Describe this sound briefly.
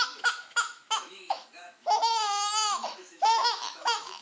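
Baby laughing hard in many short bursts of belly laughter.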